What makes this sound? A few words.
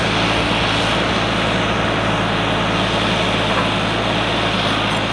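excavator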